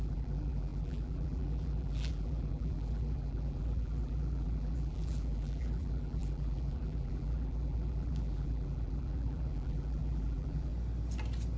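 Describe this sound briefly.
A steady low hum with faint, scattered light clicks and taps.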